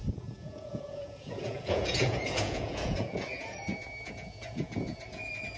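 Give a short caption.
Train rolling slowly along the station track during shunting, its wheels clacking over rail joints and points, with a few brief high wheel squeals.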